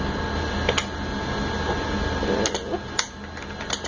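Keys on an ultrasound machine's console keyboard clicking as a label is typed on the scan: a single click about a second in, then a quick run of clicks near the end, over a steady low hum.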